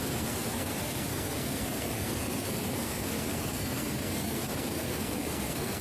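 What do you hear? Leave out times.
Water rushing down the rocky cascades of a waterfall: a steady, unbroken rush of white water.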